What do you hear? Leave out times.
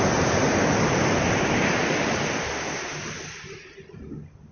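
Sea waves breaking and washing up a pebble shore.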